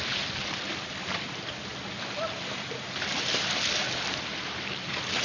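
Small lake waves washing against a rock shoreline, swelling about three seconds in and again near the end, with faint distant voices.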